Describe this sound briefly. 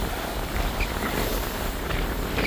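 Strong wind buffeting the microphone with a low rumble, over the wash of choppy surf breaking on a sandy beach.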